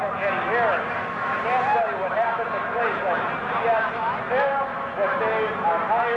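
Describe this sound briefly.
Men's voices talking throughout, too unclear to make out, over a steady low hum.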